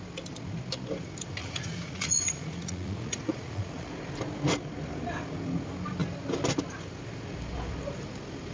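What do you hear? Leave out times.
Metal clinks and scrapes of a small combination wrench turning the bolts of a turbocharger's compressor housing, with a few sharp clicks spread through, over a steady low background noise.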